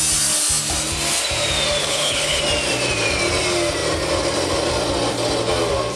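Abrasive metal chop saw spinning after cutting a steel exhaust pipe. A thin whine falls steadily in pitch from about a second in as the disc winds down. The sound drops away sharply near the end.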